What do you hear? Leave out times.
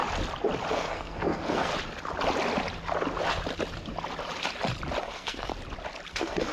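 Water splashing in irregular bursts as a hooked shark thrashes in ankle-deep water on a flat.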